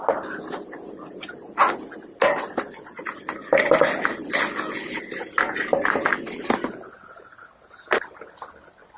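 A string of irregular sharp clicks and knocks, loudest about two and a half seconds in and in a quick cluster about four seconds in, over a low steady hiss that stops about seven seconds in, with one more knock after it.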